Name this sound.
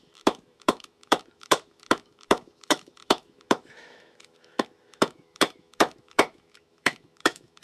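wood chopping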